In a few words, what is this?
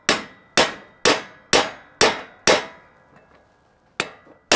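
hammer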